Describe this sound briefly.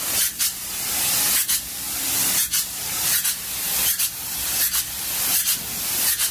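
High-pressure polyurea spray gun spraying at about 3000 psi.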